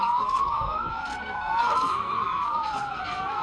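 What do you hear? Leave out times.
Several vehicle sirens wailing at once, each rising and falling slowly and out of step with the others, from a convoy of vehicles moving along the road.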